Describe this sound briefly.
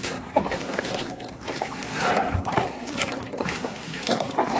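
Kayak paddle strokes in calm water: the blades dipping and pulling, with water splashing and trickling off the paddle.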